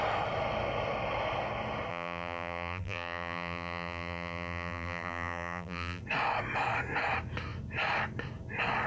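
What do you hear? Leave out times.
A man gasping and breathing hard behind a hand held over his mouth. A few sharp gasps come first.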